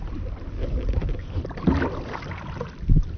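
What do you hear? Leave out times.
Kayak paddles dipping and splashing water.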